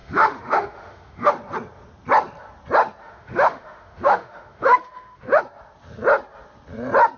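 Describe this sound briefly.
German shepherd barking in short, sharp barks.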